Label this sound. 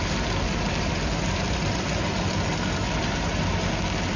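frying meat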